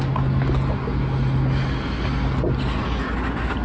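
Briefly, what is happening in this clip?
A large paper LP booklet being held and its pages handled and turned, with scattered light rustles and taps.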